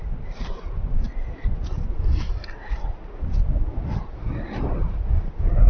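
Gusty wind buffeting the microphone with a heavy low rumble, over footsteps on a woodland floor of dry pine needles and twigs, a short tick about every half second.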